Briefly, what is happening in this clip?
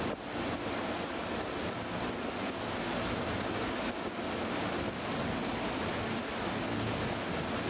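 Steady rush of wind and water heard from aboard a moving harbour tour boat, with wind buffeting the microphone and the boat's engine running underneath.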